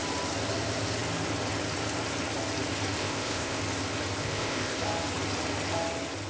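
Tofu and long beans stir-frying in a wok, a steady loud sizzle that cuts off suddenly at the very end.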